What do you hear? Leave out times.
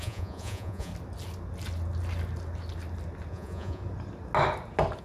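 Kitchen handling noises as bowls and a metal spoon are moved about on a stone countertop: faint taps and clicks.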